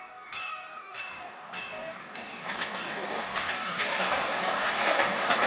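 A level-crossing warning bell rings in repeated strokes. Over the second half a passenger train comes in and passes the crossing, its wheel and running noise swelling to the loudest point near the end.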